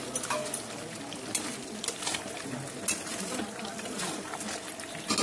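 Wooden spatula stirring chicken curry and fried potato chunks in a metal pan, with several sharp knocks and scrapes against the pan and a quick cluster of them near the end, over a low steady sizzle of the curry frying down.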